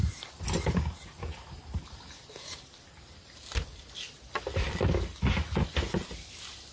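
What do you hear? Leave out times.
Light, irregular knocks and rustles of star fruit being trimmed with large curved knives over a wooden board.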